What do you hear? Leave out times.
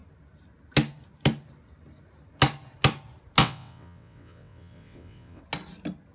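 Cleaver chopping shallots on a wooden cutting board: sharp, irregular knocks of the blade hitting the board, some in quick runs of two to four with short pauses between.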